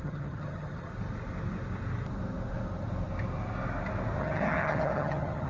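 Converted ambulance RV driving: steady engine and road rumble heard from inside the cab, with a brief louder swell about five seconds in.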